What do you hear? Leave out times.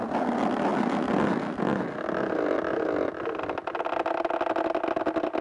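A rubber ball held to the mouth and worked with both hands right against the microphone makes a loud, continuous rubbing and buzzing noise.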